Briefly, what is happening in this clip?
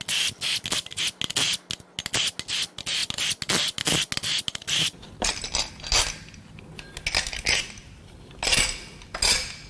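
A power ratchet spinning loosened cam cap bolts out of a Toyota 2AR-FE cam tower in a rapid series of short bursts.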